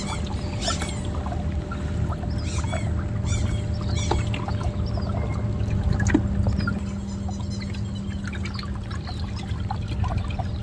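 Water trickling and lapping at a fishing kayak's hull, over a steady low hum, with scattered short high bird chirps.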